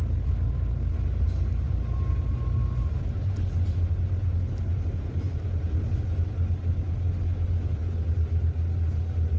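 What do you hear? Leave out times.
Steady low rumble of a bus's engine and road noise heard from inside, from the upper deck of a double-decker, with a faint whine that rises in pitch a few times.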